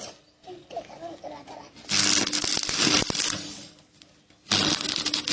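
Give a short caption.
Stick (arc) welding arc crackling as the electrode is struck and broken in short dabs, filling a gap in thin-walled steel tube bit by bit.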